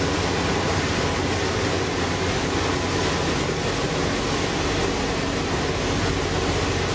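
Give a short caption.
Steady drone of a passenger ferry under way: the low hum of its engine with the rush of water along the hull, unbroken throughout.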